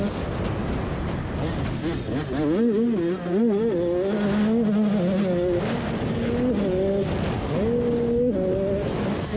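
85cc two-stroke motocross bike engine being ridden hard, its revs climbing and dropping again and again with throttle and gear changes, with a short wavering stretch of revs a few seconds in.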